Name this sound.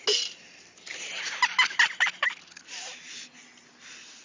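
swing chain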